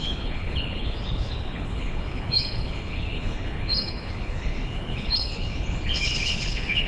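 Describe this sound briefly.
Small birds chirping.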